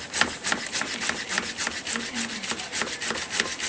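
Chef's knife slicing zucchini on a plastic cutting board: a quick, steady rhythm of sharp taps as the blade cuts through and strikes the board, several strokes a second.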